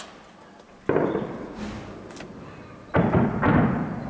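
Shelling explosions: one sudden boom about a second in, then two more in quick succession about three seconds in, each dying away with a long echoing tail.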